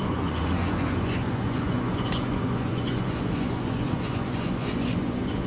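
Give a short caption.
Pencil scratching on drawing paper in short, quick strokes, over a steady low hum.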